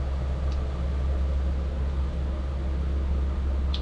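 Murukku frying in hot oil: a steady, even hiss over a constant low hum, with a small click near the end.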